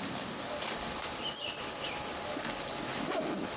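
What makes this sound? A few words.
bird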